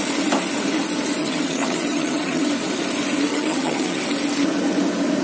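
Pepper-and-onion sauce sizzling steadily in a non-stick wok, with a few light taps of a wooden spatula stirring it.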